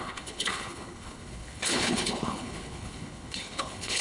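Motorcycle carburetors and metal parts handled on a workbench: a few separate sharp metallic clicks and clatters, the loudest cluster about two seconds in.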